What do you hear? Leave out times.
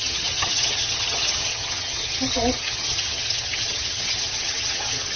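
Plant-based burger patties sizzling steadily in hot oil in a skillet, with fine crackling, while a spatula turns them.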